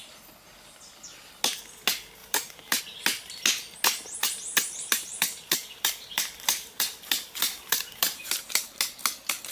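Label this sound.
digging tool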